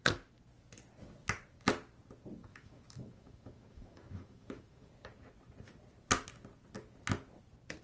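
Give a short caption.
Thin, bendy clear plastic jigsaw pieces clicking and tapping against a hard, smooth tabletop as fingers pick them up and fit them together: irregular sharp little clicks, a few louder than the rest.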